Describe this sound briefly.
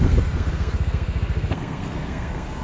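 Motorcycle engine running with a steady, even beat and wind rush.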